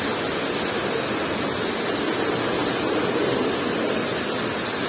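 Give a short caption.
Steady rush of a shallow river flowing over and around rocks.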